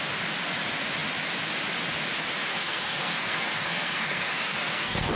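Steady outdoor noise with no clear source, then two short loud thumps a little after five seconds in.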